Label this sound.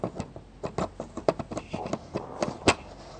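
clicks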